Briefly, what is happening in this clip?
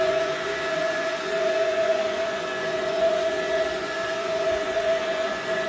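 Shark upright vacuum cleaner running steadily as it is pushed over an area rug, picking up dirt and dog hair, its motor giving a steady whine over the rush of suction.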